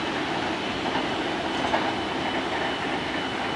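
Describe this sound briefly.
Tokyo Metro 03 series electric train running away on the rails, a steady rolling rumble of its wheels that slowly fades as it recedes.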